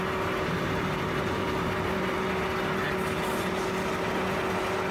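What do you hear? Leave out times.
A 100-litre vacuum homogenizing mixer running, with its homogenizer, vacuum pump and main-tank stirrer switched on: a steady machine noise with one constant tone held over it.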